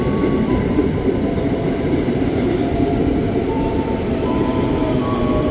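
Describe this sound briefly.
JR 205 series electric commuter train pulling into the platform and slowing as it passes, with continuous rumble from its wheels and motors on the rails.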